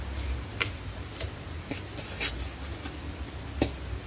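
A few faint, soft taps of a paper card being handled and set down on a cutting mat.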